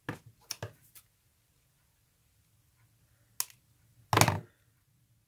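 Craft supplies being handled on a tabletop: a few light knocks in the first second, a sharp click past the middle, then a louder dull thud about four and a half seconds in.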